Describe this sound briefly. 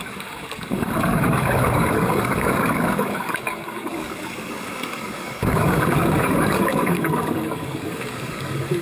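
Scuba diver's regulator.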